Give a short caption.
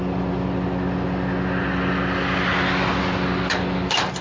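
Flatbed tow truck's engine idling with a steady hum.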